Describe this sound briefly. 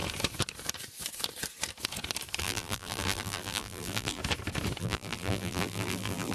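Euro banknotes being crumpled and rubbed between the fingers: continuous dense crinkling and crackling.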